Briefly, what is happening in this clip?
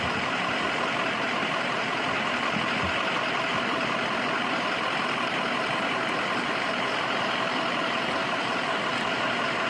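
Steady, unchanging hum of an engine running at idle.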